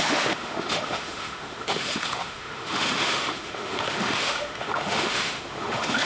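Steps of a person wading in waders through shallow marsh water, a sloshing splash with each stride about once a second.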